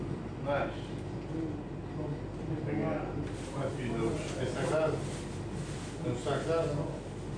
R. da Sé, Angra do Heroísmo, Portugal - Talho Mercado duque de Bragança
People shopping at a butcher shop in the Duke of Braganza market. Recorded with Zoom Hn4 Pro.